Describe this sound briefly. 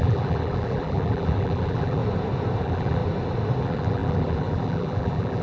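Road and tyre noise of a car in motion, heard from inside the cabin as a steady low rumble.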